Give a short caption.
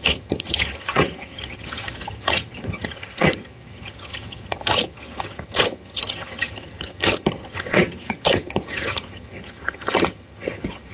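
Glossy slime being squished and kneaded by hand: irregular sticky clicks and crackling pops in clusters, with short pauses between.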